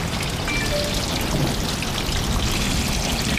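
Garden-hose water pouring and trickling out through a UTV's air intake as it is back-flushed to wash out sand and debris after a flooding; a faint, steady flow.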